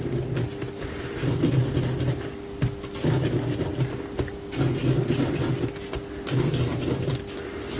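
Uni-ball Signo white gel pen drawing small swirls on watercolour paper: a series of pen strokes about a second each, with short breaks between them, over a faint steady hum.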